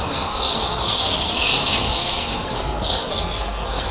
River Frome, Dorchester, UK - Sounds of the riverside on a Sunday morning
Sat on a bench at 5.45 on a Sunday morning. A dog walker passes and says something. Other sounds are wildlife and the A35 in the distance.
18 June 2017, 05:45